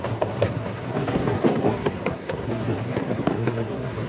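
Train running along the track on a heritage railway: a steady low rumble of the wheels with many irregular clicks and knocks from the running gear and rails.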